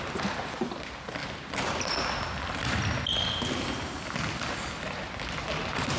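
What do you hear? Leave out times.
Indoor futsal play on a wooden gym floor.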